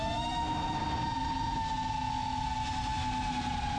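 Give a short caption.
Quadcopter drone's electric motors and propellers whining in flight, over a low rush of wind.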